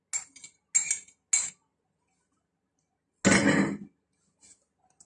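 A spoon knocking against the edge of a bowl while scooping mushroom filling, in four short sharp taps, then a louder, longer clatter a little past halfway, and two faint ticks near the end.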